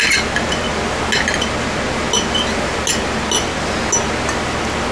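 Cutlery clinking against a plate, about six short clinks with a brief ring, the first the loudest.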